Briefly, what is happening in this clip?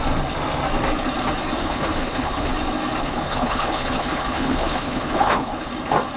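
Water running steadily from a kitchen tap.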